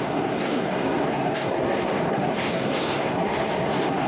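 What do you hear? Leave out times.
Noodles and bean sprouts sizzling and steaming in a large hot wok under a horseshoe crab shell, with repeated bursts of hiss over a steady rushing noise.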